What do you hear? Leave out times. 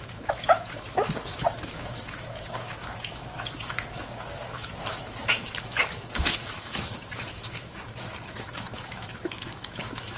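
Dogue de Bordeaux puppies eating wet weaning mash from a shared steel pan: a steady run of small lapping and smacking clicks.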